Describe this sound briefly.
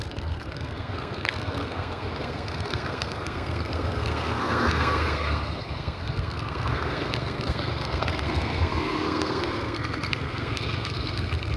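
Motorbike engine running while riding, under heavy wind rumble on the microphone.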